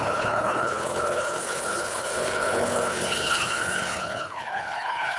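LS2 V8 of a BMW E46 M3 drift car held at high revs while the rear tyres skid and squeal through a smoky drift. About four seconds in, the engine note drops, then rises and falls in quick blips of the throttle.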